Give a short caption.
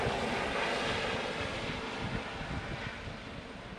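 Rescue helicopter flying overhead, loud.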